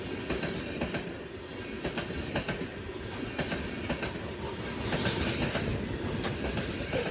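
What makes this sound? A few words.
freight train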